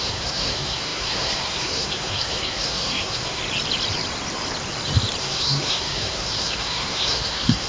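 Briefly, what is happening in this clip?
Small birds chirping and singing faintly and continuously over a steady background hiss.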